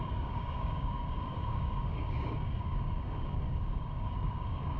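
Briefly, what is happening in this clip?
Wind rushing over the microphone during a fast downhill run.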